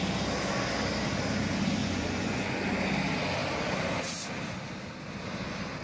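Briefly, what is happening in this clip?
Class 156 Super Sprinter diesel multiple unit passing close by.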